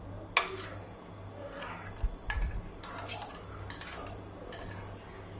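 Light clinks and scrapes of a plastic spoon and stainless steel plates as set agar-agar jelly is broken into pieces, with one sharp clink about two-thirds of half a second in and a dull thump near the middle.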